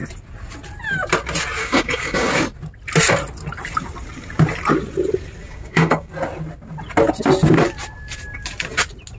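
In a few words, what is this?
cat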